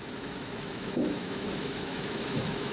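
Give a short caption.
N-gauge model electric train (KATO 221 series) running on track: a hissy rattle of wheels on rail with a steady low hum.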